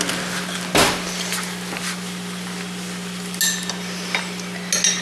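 A metal utensil clinking against a glass cup while a soft, vinegar-soaked egg is fished out of it: one sharper knock about half a second in, then a few lighter clinks near the end, over a steady low hum.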